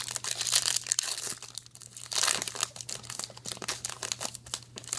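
Foil trading-card pack wrapper crinkling and tearing as it is ripped open by hand. A dense crackling runs for about two seconds, stops briefly, then comes again, followed by scattered crackles as the wrapper is pulled apart.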